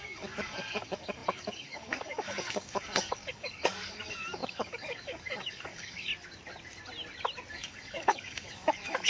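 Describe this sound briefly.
Chickens clucking and calling as they forage, over many short taps and scratches.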